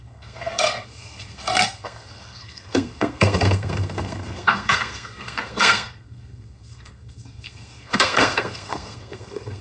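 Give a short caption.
Rubber-gloved hands washing a drinking glass in a stainless steel sink of soapy water.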